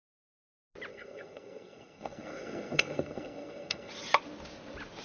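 Silence for about a second, then faint outdoor ambience with a few small bird chirps, two sharp clicks and a brief rustle.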